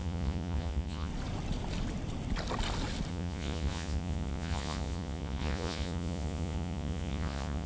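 A hooked striped bass splashing at the water's surface as it is drawn in by hand, several short splashes about once a second over a steady rush of river current and wind on the microphone.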